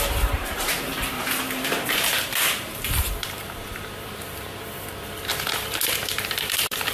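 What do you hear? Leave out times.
Thin plastic bags and a plastic food packet rustling and crinkling as they are handled.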